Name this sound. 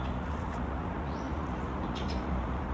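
bird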